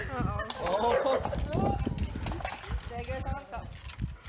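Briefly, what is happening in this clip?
A pack of corgi puppies running over a tiled floor, their paws pattering quickly, mixed with people's voices.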